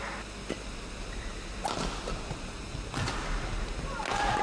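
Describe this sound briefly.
Badminton rackets striking a shuttlecock.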